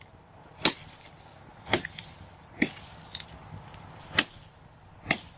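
Sugarcane stalks being chopped with a large knife: sharp chops, roughly one a second, seven in all, a couple followed by smaller knocks.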